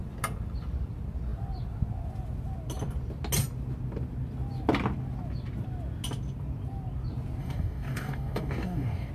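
Scattered sharp clicks and knocks of a socket wrench and the metal seat belt fittings being handled while a 10 mm seat belt anchor bolt is undone, the loudest a little before three and a half seconds in.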